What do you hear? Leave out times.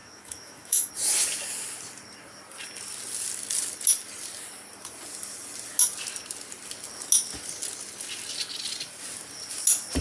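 A hose-fed steam iron being pressed along fabric seams on a padded table and set down and picked up again.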